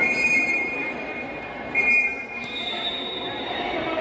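Referee's whistle blown twice: two short, shrill, steady blasts about two seconds apart, over the noise of an indoor futsal court.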